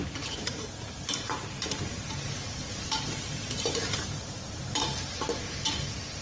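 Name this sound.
frying meat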